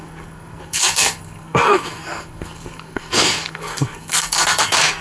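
Handling noise: short bursts of rustling, then a quick run of clicks and rattles in the last second or so, over a faint steady hum.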